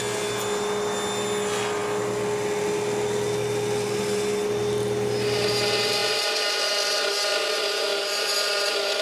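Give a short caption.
18-volt cordless trim router running and cutting wood panels: a steady high motor whine with the bit chewing through the board. The pitch shifts to a new steady note a few times as the cuts change.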